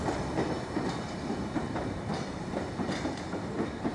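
Yeoman stone hopper wagons of a freight train rolling past: a steady rumble of wheels on rail with repeated, irregular clacks.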